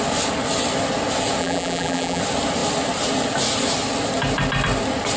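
Diced onion and spices sizzling in a stainless steel pan as a wooden spatula stirs them, fried until their aroma comes out. About four and a half seconds in, a quick run of about four knocks of the spatula against the pan stands out.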